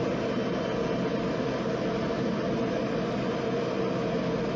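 Forge blower running steadily, forcing air into a burning charcoal forge fire: an even rushing hum.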